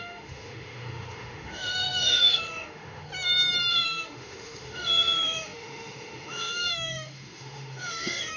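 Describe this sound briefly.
Kitten meowing repeatedly.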